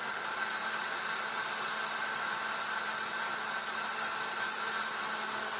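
Countertop blender running steadily and loud on its liquefy setting, puréeing cashews and water into a thick sauce: an even motor whine with a steady hum underneath.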